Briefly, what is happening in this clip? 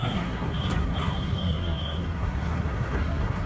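Busy road traffic: engines running and tyre noise in a steady wash, with short vehicle horn toots now and then.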